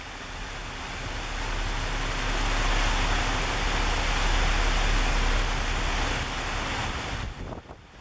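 Wind buffeting the microphone on the deck of a moving boat: a heavy low rumble under a broad rush. It swells to its loudest in the middle and cuts off abruptly near the end.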